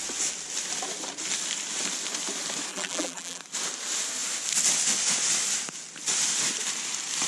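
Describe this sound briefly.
Rustling, crinkling and knocking of bags and discarded items being rummaged through in a dumpster, an uneven run of small clicks and scrapes.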